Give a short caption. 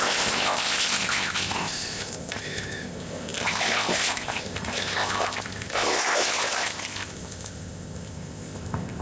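A small boat's motor running steadily with a low hum, with irregular surges of water noise over it.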